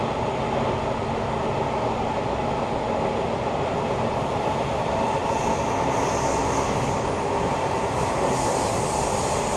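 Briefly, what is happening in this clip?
Kawasaki Heavy Industries C151 metro train heard from inside the car while running through a tunnel: a steady, loud rumble of wheels on rail mixed with traction-motor noise from its GTO-VVVF drive. The motors are somewhat loud in this car.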